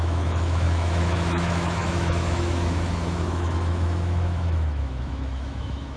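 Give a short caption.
Heavy trucks and traffic passing on a road, diesel engines running over tyre and road noise.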